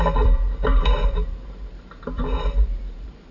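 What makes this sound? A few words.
hand tool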